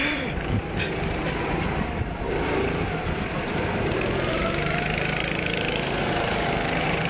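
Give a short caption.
Small petrol go-kart engines running as two karts race around a track, their pitch rising and falling with the throttle as they lap.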